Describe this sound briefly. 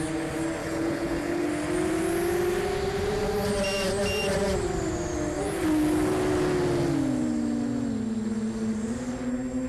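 Quadcopter's Emax 2204 brushless motors spinning 6045 propellers, heard from the onboard camera: a loud buzzing whine that rises and falls in pitch with the throttle.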